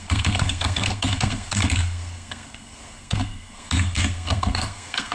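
Typing on a computer keyboard: two runs of quick key clicks with a pause of about a second between them.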